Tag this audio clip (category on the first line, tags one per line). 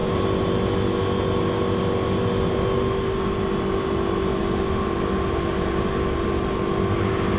Sound effects > Other mechanisms, engines, machines
AMBIENCE
FRIDGE
SHOP